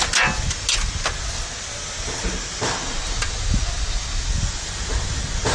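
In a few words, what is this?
screwdriver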